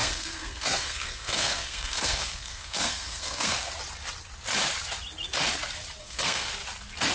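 A hand-held blade chopping through weeds and undergrowth in a steady rhythm, about three strokes every two seconds, each a short sharp swish-and-hit.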